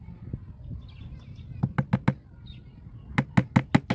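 Small hammer tapping upholstery tacks through cloth into a wooden chair-seat frame: a run of four quick taps about one and a half seconds in, then five more about a second and a half later.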